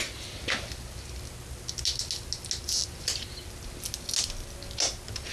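Irregular sharp clicks and light scratches from a small hand tool prying at the taped wire connections of a battery pack, the loudest click about five seconds in.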